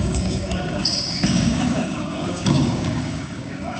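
Futsal players' shoes squeaking on a sports-hall court floor, several short high squeaks, amid players' shouts and the thud of the ball, all echoing in the hall.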